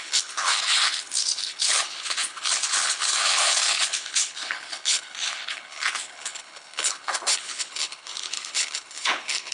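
Glossy paper prints and picture frames being handled: irregular rustling and scraping of paper, with light clicks and taps, busiest in the first half.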